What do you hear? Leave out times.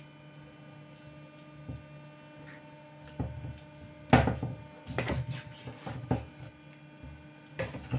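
Knife knocking on a wooden cutting board as raw chicken is cut into pieces.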